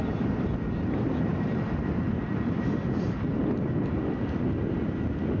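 Jet engines of a KLM Boeing 737-700 (CFM56 turbofans) running as it rolls along the runway: a steady, dense rumble with a thin high whine.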